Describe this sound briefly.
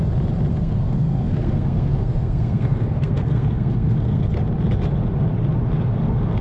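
Wind rushing over the camera's microphone on a fast road-bike descent at 20 to 34 mph: a steady, loud, low rumble.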